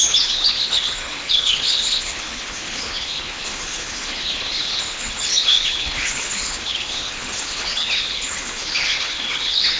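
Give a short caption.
Birds chirping and singing in a steady stream of short, quick calls over a low background hiss.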